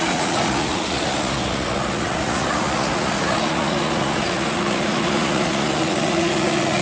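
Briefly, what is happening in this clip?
Heavy diesel tractor-trailers and cars passing close by on a highway: engine drone over constant tyre and road noise.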